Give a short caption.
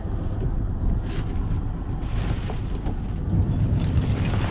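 Steady low drone of a mechanised fishing boat's engine.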